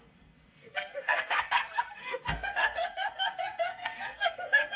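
A person laughing hard in rapid, breathy bursts, starting about a second in and going on to the end.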